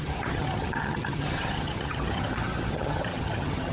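A glass sliding door being opened: a few sharp clicks and a low rolling rattle along its track. Short runs of rapid, pulsed chirping come at the start and again about a second in.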